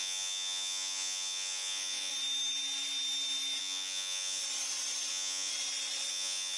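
Half-inch heavy-duty mixer drill running at a steady speed, turning a drywall paddle through a pail of thick liquid-applied air/water barrier.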